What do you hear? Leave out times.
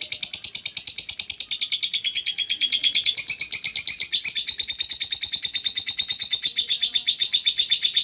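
Fischer's lovebird giving a few short chirps.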